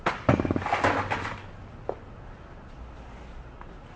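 Handling noise from the clear vinyl hose lines being moved, with clothing rustle: a few knocks and rustles in the first second and a half, then a single small click.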